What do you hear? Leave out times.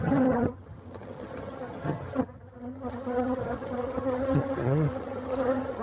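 Honeybees of a large colony buzzing over an opened hive, a dense steady hum. Now and then there are short knocks and scrapes as the wooden frames are pried up and lifted out with a frame grip.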